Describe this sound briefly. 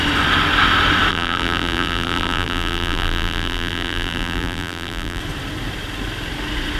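Honda SH150i scooter under way: its single-cylinder engine running under a steady rush of riding wind on the microphone, swelling and easing with speed.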